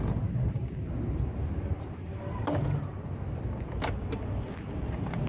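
Sharp plastic clicks from a BMW E90 door trim panel being worked free of the door: one loud snap about halfway through and a smaller click a second and a half later, over a low steady rumble.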